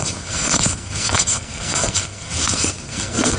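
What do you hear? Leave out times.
Cardboard trading cards being flipped through by hand.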